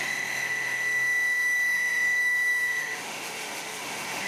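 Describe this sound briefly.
CNC wood lathe cutting a spinning wooden spindle: a steady machine hiss and hum, with a high whine that swells and fades several times as the cutter works along the wood.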